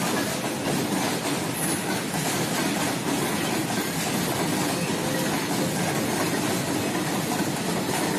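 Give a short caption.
Freight train of covered goods wagons passing through a station without stopping.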